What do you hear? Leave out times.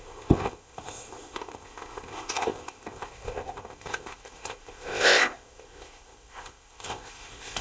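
A cardboard shipping box being handled and opened with leather-gloved hands: cardboard rubbing and scraping, flaps being worked open, with scattered sharp taps and clicks.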